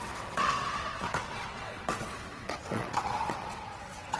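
Pickleball paddles hitting the hard plastic ball in a rally: sharp pops every half second to second, each ringing briefly in the indoor hall, with voices in the background.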